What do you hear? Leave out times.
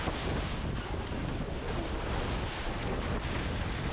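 Wind buffeting the microphone over the rush of water along the hull of a J70 sailboat heeled and sailing in strong wind, with gusts rising and falling.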